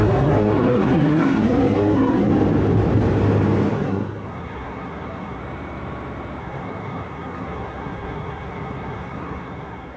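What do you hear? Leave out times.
JR Hokkaido H100 diesel-electric railcar's engine running and growing louder, with a high whine that slowly rises in pitch.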